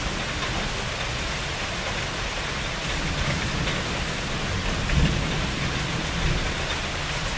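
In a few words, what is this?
thunderstorm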